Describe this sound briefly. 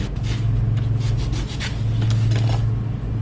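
A wood chisel paring down the braces on a guitar top: repeated short scraping cuts of the blade through the wood.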